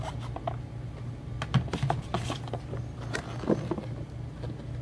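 Sliced raw mushrooms dropped by hand into a plastic bowl of beer batter: a string of soft, irregular taps and plops, over a steady low hum.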